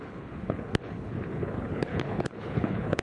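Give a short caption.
Fireworks going off in a continuous barrage.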